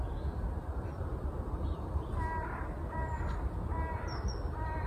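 A bird calling four times in quick succession, each call short and about a second apart, with a few faint high chirps, over a faint steady background hiss.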